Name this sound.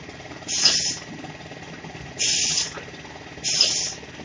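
die-cutting machine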